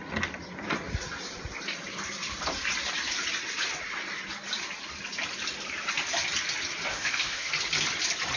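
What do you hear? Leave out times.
Shower running.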